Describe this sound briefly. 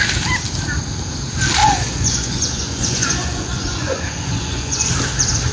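Outdoor forest ambience: leafy branches rustling and creaking in scattered short clicks as a baby monkey climbs through them.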